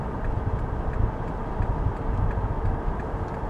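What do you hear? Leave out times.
Car interior while driving on a snow-covered road: steady low rumble of tyres and engine, with a steady hum running under it.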